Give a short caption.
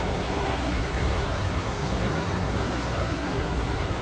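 MUS-MAX 11 Z wood chipper chipping logs fed in by its crane: a loud, steady machine din with a deep rumble underneath, as chips blow out of the discharge spout.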